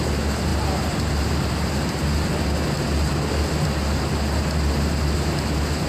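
Steady background noise with a low hum, no distinct events.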